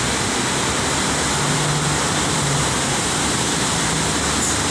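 Steady city street traffic noise, an even hissing roar, with a faint low engine hum rising about one and a half seconds in.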